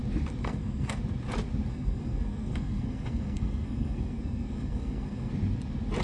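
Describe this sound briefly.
Steel pry bar levering up a slab of basement concrete floor that has already separated, so it comes loose without a hammer. Scattered knocks and scrapes of metal on concrete.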